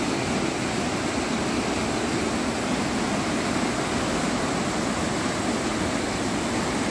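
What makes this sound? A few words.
rushing water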